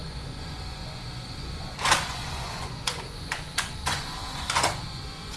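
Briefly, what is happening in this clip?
Scattered sharp mechanical clicks from a DVD player's disc-loading mechanism over a steady low hum, with the tray just closed and the unit not yet playing the disc, which the repairer puts down to a tray sensor left out of place.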